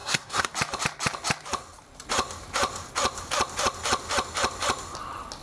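Airsoft guns firing strings of rapid shots, about four or five a second, with a short break about one and a half seconds in and the shots thinning out near the end.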